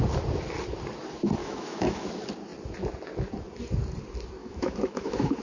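Irregular knocks and scrapes from wooden beehive frames and boxes being handled, with a cluster at the start and a few sharp knocks later, over a faint hum of honeybees.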